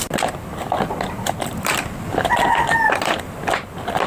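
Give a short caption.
Irregular light clicks and taps of makeup brush handles being picked up and knocked together as the brushes are sorted and gathered.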